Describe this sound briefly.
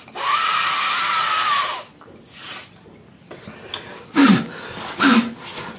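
A person blowing into a rubber balloon through a straw.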